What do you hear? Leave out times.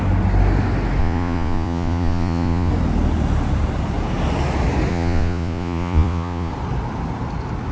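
Road traffic: vehicle engines running and passing.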